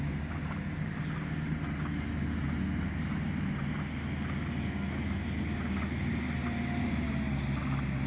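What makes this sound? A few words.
vehicle engine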